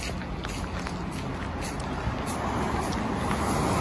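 City street traffic noise, a steady rumble of passing cars that swells slightly near the end.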